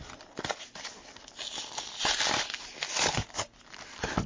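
Baseball trading cards and their plastic pack wrapper being handled, making rustling and crinkling with sharp little clicks. The sound is loudest and busiest in the middle.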